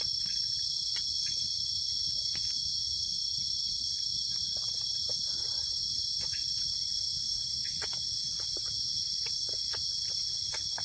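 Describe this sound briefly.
Steady night chorus of crickets and other insects, a continuous high-pitched shrill. Scattered small clicks and crackles sound over it.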